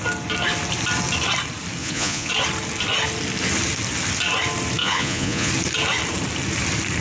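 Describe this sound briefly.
Metal spatula scraping and knocking against a wok, over and over, as dried mushrooms and bamboo shoots are stir-fried in hot oil, with a steady sizzle underneath. Some scrapes ring briefly off the wok.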